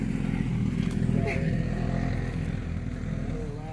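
A loud motor vehicle passing with a rough-running engine and exhaust, louder early on around the first second and a half, then easing off. It doesn't sound very good, in the speaker's view not long for this world.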